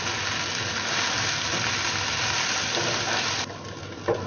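Hot pan sizzling as soaked poha is stirred into the fried vegetables with a spoon. The sizzle cuts off abruptly near the end, leaving a quieter hiss and one short tap.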